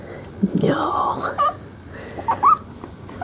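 Two-week-old miniature schnauzer puppies giving a few short, high squeaks, a couple of them close together near two and a half seconds in.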